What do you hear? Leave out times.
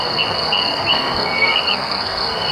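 A steady, high, pulsing insect-like trill, like crickets.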